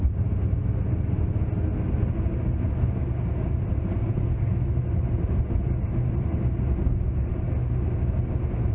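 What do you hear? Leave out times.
Car cabin noise picked up by a dashboard camera while driving: a steady low road-and-engine rumble, with the engine hum shifting slightly in pitch a few times.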